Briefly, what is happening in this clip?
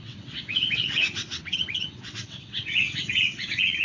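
Sooty-headed bulbuls giving repeated bursts of rapid, harsh chattering calls, with sudden wing flutters.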